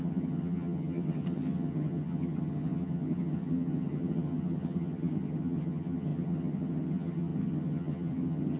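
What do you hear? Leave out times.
Steady cabin noise of an airliner on approach, with engines and airflow heard from a window seat over the wing, a low, even rush.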